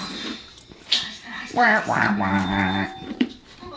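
A man's voice, speaking or vocalising in a drawn-out way, with a short click about a second in.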